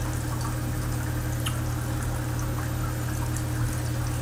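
Steady background hiss with a low, constant hum and a faint click about one and a half seconds in.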